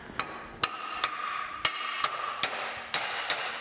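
Rubber mallet striking a powder-coated aluminum stair rail about eight times, roughly two strikes a second, driving the rail down so the balusters seat in its slotted holes.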